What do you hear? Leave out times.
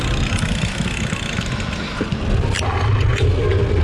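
Low rumble of wind and tyre noise on the microphone of a bicycle being ridden along a park path.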